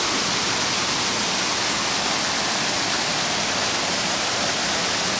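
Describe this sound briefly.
An aquarium waterfall pouring steadily into the pool, making an even, continuous rush of water.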